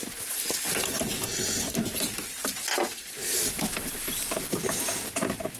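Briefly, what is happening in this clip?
Irregular light clicks, taps and knocks with some rustling, as of hand work with tools and parts; no engine running.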